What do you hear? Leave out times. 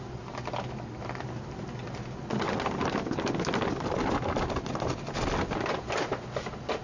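Pizza-kitchen preparation sounds over a steady low hum.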